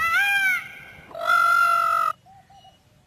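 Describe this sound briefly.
Indian peafowl calling.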